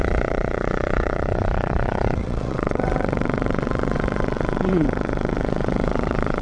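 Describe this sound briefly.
Bajaj Pulsar NS200's single-cylinder engine running under load on an uphill climb, with wind on the microphone.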